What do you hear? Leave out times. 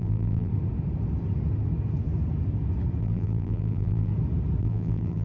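Cabin noise inside an Airbus A350-1000 on descent: a steady low rumble of airflow and its Rolls-Royce Trent XWB engines through the fuselage, with a faint steady hum above it.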